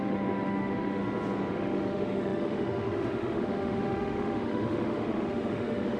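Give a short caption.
Steady machinery hum with many even tones from the running generator plant.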